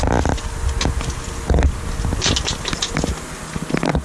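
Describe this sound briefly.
Footsteps on loose railway track ballast: an uneven series of gravel crunches and thuds.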